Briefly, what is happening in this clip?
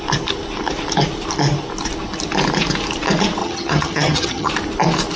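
A baby monkey chewing a crunchy snack.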